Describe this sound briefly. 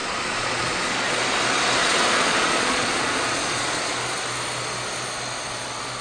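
Articulated bi-modal tram pulling away from the stop.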